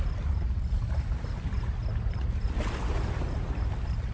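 Wind buffeting the microphone, with the sea washing against the rocks and a brief swell of hiss about three seconds in. Under it a faint, even ticking, about three a second, from the spinning reel as it is wound.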